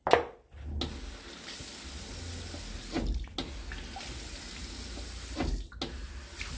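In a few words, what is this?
water tap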